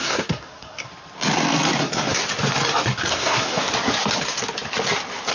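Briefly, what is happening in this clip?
Crumpled packing paper and a foil antistatic bag rustling and crinkling in repeated bursts as a CPU cooler is unwrapped by hand. The handling turns quieter.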